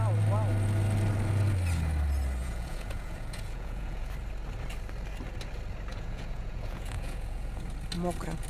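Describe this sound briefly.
Lada Niva engine labouring up a muddy slope.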